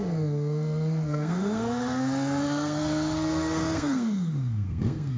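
Sport motorcycle engine revved while standing: the revs dip, then climb and hold high and steady for a couple of seconds, fall back to idle about three and a half seconds in, and two short throttle blips follow near the end.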